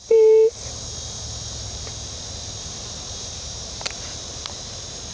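A short, loud, flat beep right at the start, then a steady high chorus of insects, crickets by the sound, with two faint clicks about four seconds in.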